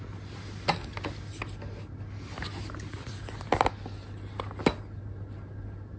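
Plastic spray mop parts being handled: scattered light clicks and knocks of hard plastic, the loudest a quick double knock almost four seconds in and another about five seconds in, over a faint steady low hum.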